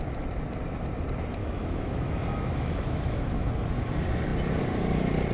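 Steady rush of road and traffic noise while riding a motorcycle through traffic. Near the end a motorcycle engine close by grows louder.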